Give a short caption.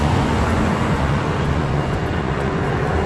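City street traffic: motor vehicles running past with a steady low engine hum.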